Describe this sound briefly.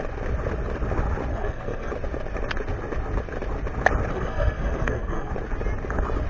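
Wind rushing over the microphone of a camera on a trotting sulky, with the rumble of the horse and sulky wheels on the dirt track, growing louder as the trotter picks up speed.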